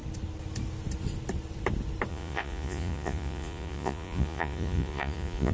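Wooden pestle pounding garlic on a flat stone slab: a run of sharp knocks, about two a second. The knocks are faint at first and grow sharper from about one and a half seconds in.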